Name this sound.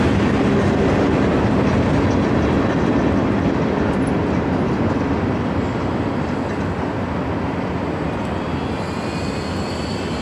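freight train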